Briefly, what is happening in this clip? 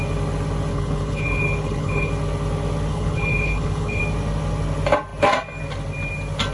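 Volvo EC18D mini excavator's diesel engine running steadily under load, with a hydraulic whine that shifts as the boom, arm and tracks are worked. Short high beeps sound on and off throughout, and there are a few clunks.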